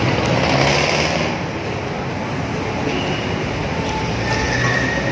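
Busy city road traffic: a steady wash of engine and tyre noise, with a brief swell of hissing noise between about a half and one and a half seconds in.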